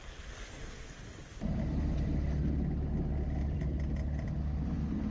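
Wind and sea rushing past a sailing yacht. About two seconds in it jumps to a much louder low rumble with a steady low hum, wind buffeting the microphone.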